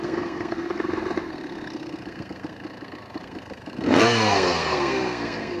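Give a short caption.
Off-road vehicle's engine heard from on board, revving up and down as the throttle is worked.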